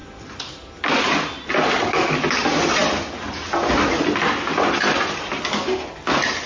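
Cardboard box flaps and packaging rustling and scraping as parts are rummaged out of the box, a dense crackle with many small clicks that starts about a second in.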